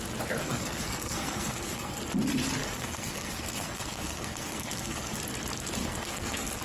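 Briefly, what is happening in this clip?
Tomato salsa simmering in a frying pan, a steady soft bubbling with a few louder pops.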